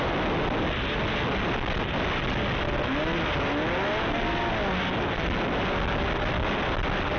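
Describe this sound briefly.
Snowmobile engine running at speed on the trail, loud enough to overload the recording, mixed with rushing wind noise.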